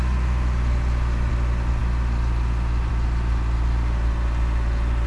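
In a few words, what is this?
vehicle engine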